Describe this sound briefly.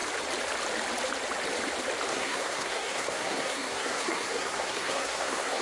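Running water, steady and even, with small scattered splashes.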